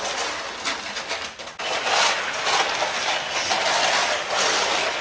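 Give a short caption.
Homemade electric model train running around its foil-covered track, giving a steady, rattling clatter of rapid clicks.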